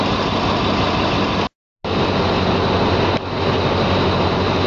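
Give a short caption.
Diesel locomotive No. 4303's engine running steadily at close range, a loud low hum with a fast, even pulse.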